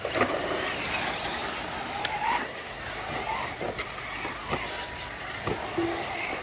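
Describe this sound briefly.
Nitro-powered 1/8-scale RC truggy engines racing, their high-pitched whine rising and falling as the cars rev through the track, with a few sharp clicks and several short low beeps over it.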